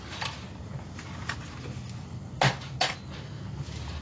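Two sharp knocks about half a second apart, a little past the middle, as the plastic housing of an electric drill is tapped to seat its two halves in line. Lighter clicks and rattles of the drill being handled come before them.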